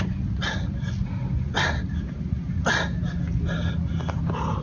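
A man breathing hard and loud from exertion, with forceful breaths about once a second.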